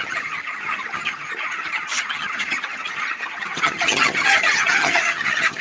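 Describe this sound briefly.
A large flock of white broiler chickens calling all at once: a continuous dense chatter of cheeps, clucks and squawks from many birds together, with no single call standing out.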